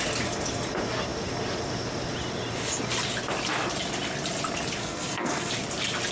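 A steady low room hum with a few light knocks and clinks, the loudest a little past five seconds in, as things are handled behind a bar counter.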